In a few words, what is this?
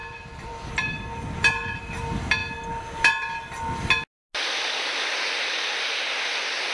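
steam locomotive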